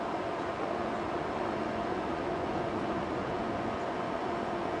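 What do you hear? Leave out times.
Steady drone of a ferry's engines and machinery, with a few fixed tones.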